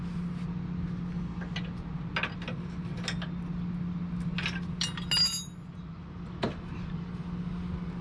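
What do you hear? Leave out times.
Scattered metallic clicks and clinks as the new rear shock's lower eye and mounting bolt are wiggled into line with the mount, over a steady low hum.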